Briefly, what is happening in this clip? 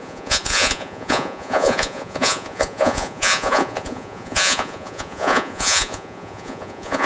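Hand ratchet clicking in short bursts of strokes, with pauses, as a nut is run down and tightened onto a shield stud under the car.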